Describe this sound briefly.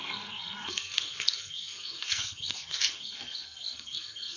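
A fast, even chirping trill with a steady high whine behind it runs through most of the stretch.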